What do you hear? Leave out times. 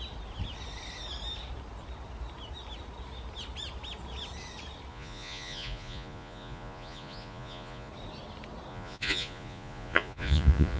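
Birds calling repeatedly, in short scattered calls, over a low steady rumble.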